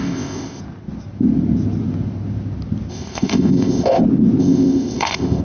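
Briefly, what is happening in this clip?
Marker pen writing on a whiteboard, its strokes scratching in short spells.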